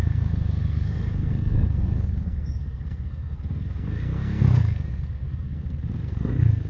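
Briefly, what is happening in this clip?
GPR 250 motorcycle engine running on the move.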